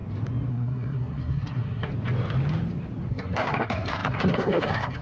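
Low hum of a vehicle engine that rises a little in pitch about two and a half seconds in, followed by a run of short knocks and clatter.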